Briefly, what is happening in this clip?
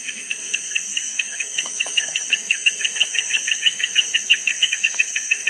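Night chorus of insects: a steady high-pitched drone with a louder, rapidly pulsed chirping that comes and goes in bouts. There are a few faint rustles and clicks of handling early on.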